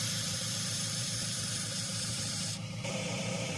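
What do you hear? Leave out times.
Belt grinder running with a steel kitchen knife blade held against its sanding belt.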